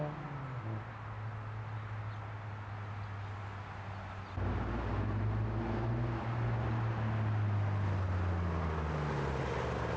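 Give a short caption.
1998 Honda Civic EX's 1.6-litre D16Y8 four-cylinder engine heard through an Invidia N1 cat-back exhaust as the car drives.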